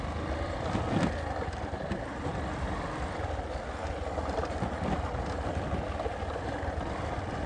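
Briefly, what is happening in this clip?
Motorcycle engine running steadily while riding on a dirt track, mixed with dense road and wind noise. A few sharp knocks are heard along the way.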